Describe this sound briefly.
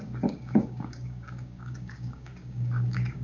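A cat eating porridge from a bowl.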